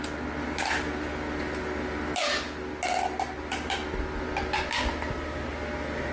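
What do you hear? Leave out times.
Corrugated plastic pop tubes being stretched and pushed together, giving a scattering of sharp pops and clicks.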